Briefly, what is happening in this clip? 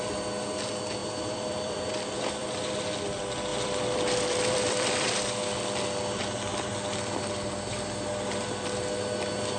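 MOOSOO U1400-PLUS upright vacuum cleaner running steadily with a whining motor hum as its power brush head is pushed over carpet, sucking up spilled Cheerios.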